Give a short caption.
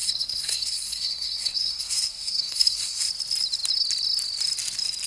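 Night insect chorus: a steady high-pitched chirring with pulsing trills, with faint scattered ticks and rustles.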